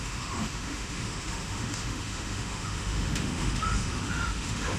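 Steady heavy rain falling, with a couple of sharp ticks of drops standing out.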